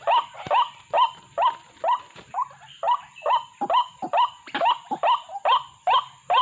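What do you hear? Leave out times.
White-breasted waterhen calls.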